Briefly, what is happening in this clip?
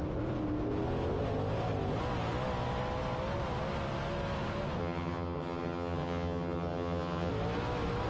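Dirt late model race car engine running hard, its pitch rising and falling again and again, over a constant noise of the car at speed.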